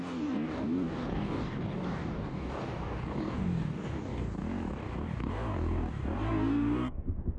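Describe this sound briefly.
Kawasaki dirt bike engine heard on board, revving up and falling back again and again as it is ridden along a trail, with wind noise.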